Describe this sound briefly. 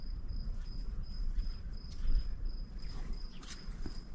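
A cricket chirping steadily in a high, evenly repeated pulse, over a low rumble with scattered clicks and knocks.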